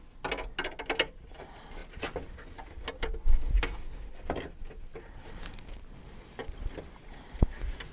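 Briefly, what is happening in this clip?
Hard plastic parts of an RC truck hard body, the chrome grille and front bumper, clicking and tapping against each other as they are handled and test-fitted onto the body.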